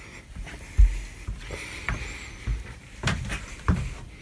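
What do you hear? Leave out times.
Irregular soft thumps, knocks and rustles of someone crawling over attic joists and insulation, handling a phone and light.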